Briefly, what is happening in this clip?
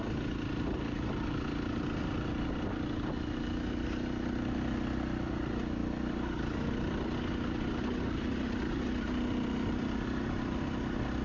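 KTM dirt bike engine running steadily as the bike is ridden along a dirt trail.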